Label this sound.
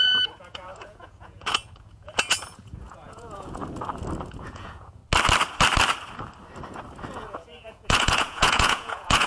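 carbine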